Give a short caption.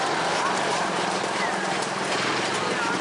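Horse's hooves beating on the sand arena footing at a trot, over steady outdoor background noise.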